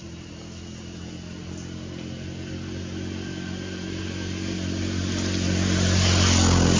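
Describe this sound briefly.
A motor vehicle driving past.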